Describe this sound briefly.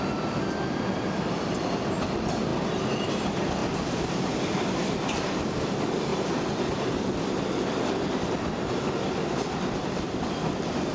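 New York City Subway train running along the platform: a loud, steady rumble of steel wheels on rail with a low, steady motor hum and a few sharp clicks.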